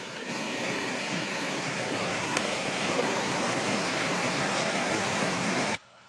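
Small forest stream cascading over mossy rocks: a steady rush of water that cuts off suddenly about six seconds in, leaving only a faint background hush.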